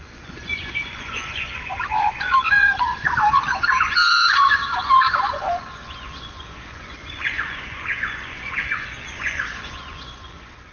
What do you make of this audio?
The sound of a magpie in Fryers Forest.
Recorded with a mid-side configuration using a Sennheiser MKH 416 paired with a MKH 30 into my Zoom F4.
bird, Atmos, australia, magpie, field-recording, nature